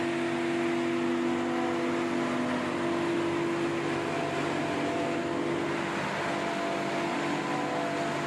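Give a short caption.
Kulmec KE-120 portable air compressor, driven by an electric motor, running steadily with a constant, even hum.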